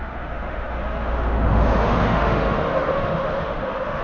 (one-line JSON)
{"title": "Village Atmosphere, Inwałd, Poland - (762 XY) Trembling lamppost", "date": "2021-04-24 13:35:00", "description": "Stereo recording of a distant village atmosphere from a perspective of a trembling lamppost on a windy day.\nRecorded with Rode NT4 on Sound Devices MixPre6 II.", "latitude": "49.87", "longitude": "19.41", "altitude": "308", "timezone": "Europe/Warsaw"}